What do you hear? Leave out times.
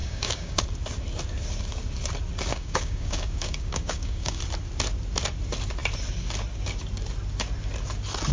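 Tarot cards being shuffled by hand: faint, irregular clicks and rustles of card edges sliding against each other.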